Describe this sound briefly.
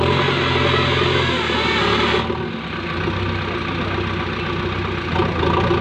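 JCB 3DX Eco backhoe loader's diesel engine running under load as the front loader bucket digs into deep compost.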